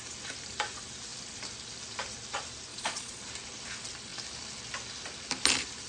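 Bacon frying in hot grease in a pot: a steady sizzle with scattered sharp crackles and pops, and one louder burst about five and a half seconds in.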